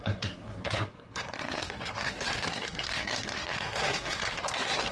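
Clear plastic candy packet crinkling and rustling as it is handled, with two sharper crackles in the first second.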